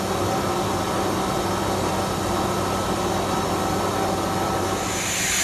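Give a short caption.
Mazak VCN 700D vertical machining center running: a steady mechanical hum and whine with a hiss as its axes move.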